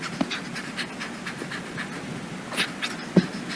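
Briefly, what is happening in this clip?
A man's heavy, rapid panting breaths from hard exertion in a dumbbell workout.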